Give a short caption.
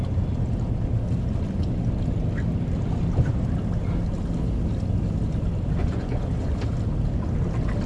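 Steady low rumble of water and wind around a small boat's hull.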